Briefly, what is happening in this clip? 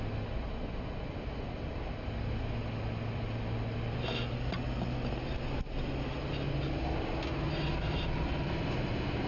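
In-cab sound of a 2005 GMC Sierra 2500HD's Duramax V8 turbo-diesel accelerating toward highway speed. The low engine drone climbs in pitch in a few steps, over a steady rush of road and wind noise that grows slowly louder. That wind noise comes largely from the driver's A-pillar.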